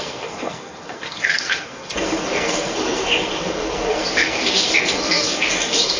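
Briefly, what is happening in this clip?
Soup simmering in a ceramic clay pot on a gas stove.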